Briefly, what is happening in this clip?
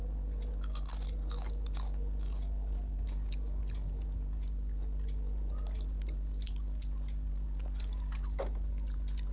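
Close-up eating sounds: chewing and crunching bites, with scattered small clicks and smacks of a hand mixing rice and curry. A steady low hum runs underneath.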